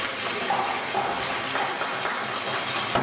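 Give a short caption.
An even murmur of noise.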